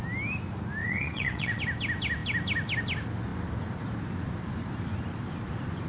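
A songbird sings: two short rising whistles, then a quick even run of about nine falling notes lasting roughly two seconds. A steady low rumble runs underneath.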